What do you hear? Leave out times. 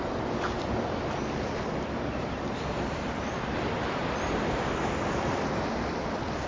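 Steady rushing noise of wind and sea waves along a harbour.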